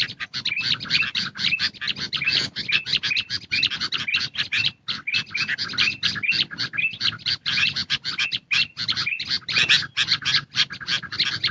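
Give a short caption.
A bird-trapping lure recording of agitated, noisy sooty-headed bulbul chatter mixed with ruby-throated bulbul calls.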